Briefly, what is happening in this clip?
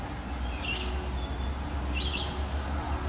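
Wild songbirds chirping.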